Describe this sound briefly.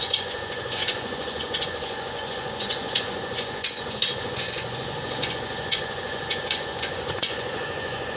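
Light, irregular metal taps and clinks of hand tools working a dented motorcycle wheel rim as it is straightened and trued.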